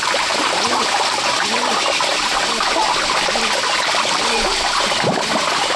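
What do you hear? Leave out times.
Water running and trickling steadily, with small gurgles throughout.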